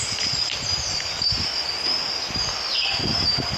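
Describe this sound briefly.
Steady high-pitched insect trill, crickets or similar, with faint irregular low knocks beneath it.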